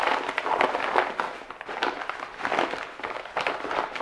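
Brown paper shipping mailer crinkling and rustling as it is handled and opened, a steady crackle of many small sharp crinkles.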